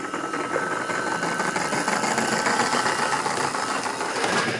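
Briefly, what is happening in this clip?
Model railway diesel locomotive running on the track, its small electric motor whirring with the wheels rolling on the rails.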